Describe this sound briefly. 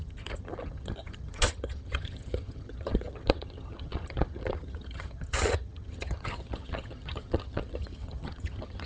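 A person eating sauce-coated chicken wings: biting, chewing and pulling meat off the bones, with many sharp, irregular mouth clicks and crunches.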